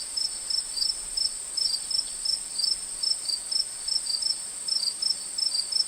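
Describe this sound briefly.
Crickets chirping.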